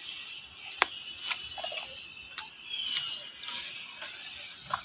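Irregular light clicks and taps of plastic cups and bottles being picked up and dropped onto a litter pile on pavement.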